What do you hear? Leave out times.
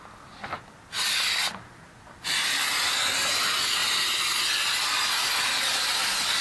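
Aerosol can of truck bed liner spraying.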